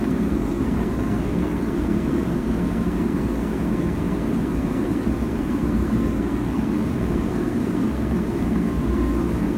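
Steady, low-pitched room noise: a faint, even hum with no clicks or other events.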